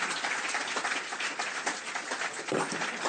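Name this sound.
applause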